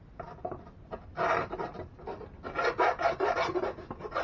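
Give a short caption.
Hand-sanding the edge of a thin plywood piece: fast, scratchy back-and-forth strokes in two long spells, with a few shorter bursts and one sharp knock between them.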